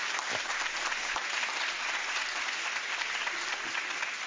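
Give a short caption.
Applause.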